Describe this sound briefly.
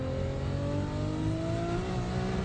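Turbocharged Nissan RB26 straight-six in a Datsun 240Z accelerating hard through the gears.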